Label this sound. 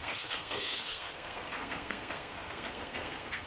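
fruit rustling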